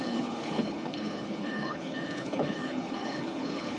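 Audi A4's warning chime beeping steadily, about two beeps a second, with the driver's door open, over a low hum and a couple of light knocks.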